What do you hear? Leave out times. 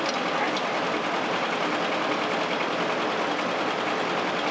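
Steady, loud running noise of a flatbed rice dryer's machinery, its blower and motors working without a break while the rice-hull furnace is fired.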